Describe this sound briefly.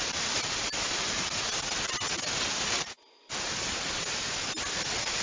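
Prime Weld Cut 50DP plasma cutter torch cutting 1/4-inch diamond plate at a 30 amp setting.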